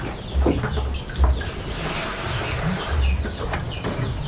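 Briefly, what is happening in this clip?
Knife cutting meat on a wooden board, with a few sharp knocks.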